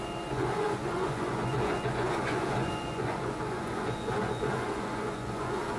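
Small hobby servo motors of a pan-tilt camera mount whirring as they move, with brief high whines now and then.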